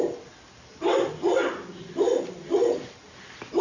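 A dog barking, about six short barks spread irregularly with pauses between them.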